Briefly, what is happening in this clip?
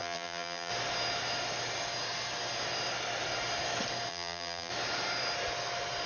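Mondial Turbo Cycle 1100 W upright vacuum cleaner running steadily.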